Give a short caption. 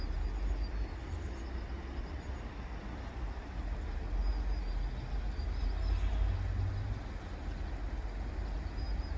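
Steady low rumble of road traffic that swells now and then, with faint, short, high chirps recurring over it.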